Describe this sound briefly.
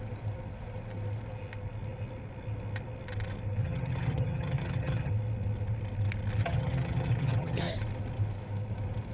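Steady low rumble of wind and road vibration picked up by a camera on the handlebars of a moving bicycle, with a faint steady hum and a few sharp clicks now and then.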